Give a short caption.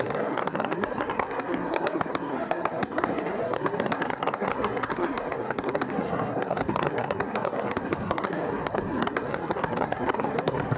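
Fireworks display: a dense, unbroken barrage of bangs and crackling from aerial shells and rising comets, many reports overlapping with no pause.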